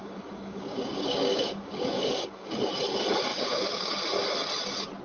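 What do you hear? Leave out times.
Wood lathe humming steadily as the spinning mulberry bowl's foot is worked by hand, with a rough scraping and rubbing against the wood.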